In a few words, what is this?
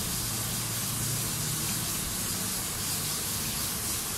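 room noise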